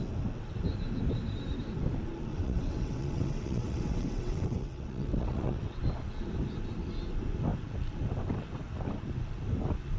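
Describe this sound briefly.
Wind buffeting the microphone with tyre rumble from a mountain bike rolling along a paved path.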